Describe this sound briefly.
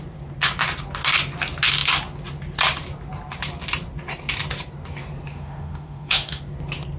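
Kitchen scissors snipping and cracking through the shell of a boiled king crab leg.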